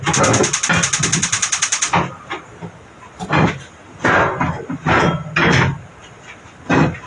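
A fast rattle of about ten clicks a second lasting nearly two seconds, followed by several separate knocks spread over the next few seconds.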